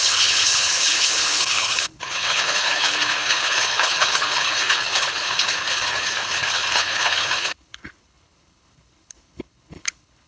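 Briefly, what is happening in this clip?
BeGrit N10 sound machine's speaker playing its built-in background noise sounds, a steady noise that switches to a different sound several times, with a brief dropout at some of the changes.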